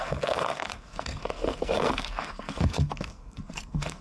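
Wood cracking and tearing in irregular bursts of crackling as a slab is pried and split off the side of a sawn tree stump with a flat tool driven into its top edge.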